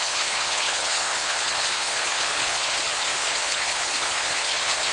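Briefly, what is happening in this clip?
Heavy rain falling on rock, a steady, even hiss with no single drops or pauses standing out.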